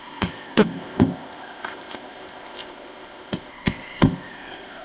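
Hand hammer nailing cedar roof shingles: two sets of three sharp strikes, about a third of a second apart, with a pause between the sets.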